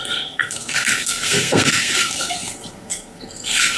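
Cardboard box being handled and turned on a leather sofa: scraping and rustling, with a sharp knock a little under two seconds in.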